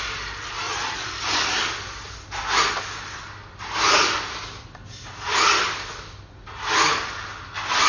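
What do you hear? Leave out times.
Electric RC car powered by supercapacitors.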